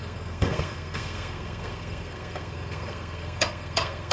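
Hammer blows on the stave silo: a single sharp hit about half a second in, a lighter one at about a second, then a quick run of three strikes near the end. A steady low engine idle runs underneath.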